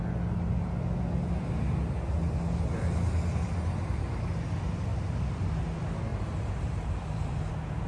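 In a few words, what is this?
machinery drone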